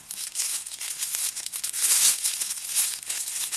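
Thin plastic bread wrapper crinkling as it is handled, a run of small crackles that is loudest about one and a half seconds in.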